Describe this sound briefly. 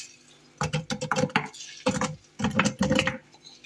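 Handfuls of chopped apple and pear pieces dropping into a plastic blender beaker: irregular clusters of light taps and clattering knocks.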